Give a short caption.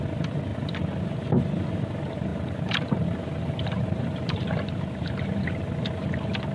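Small outrigger boat at sea: a steady low hum, with scattered clicks and knocks as fishing line and hooks are handled in the hull.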